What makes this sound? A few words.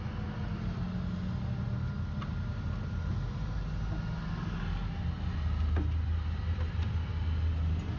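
outboard motor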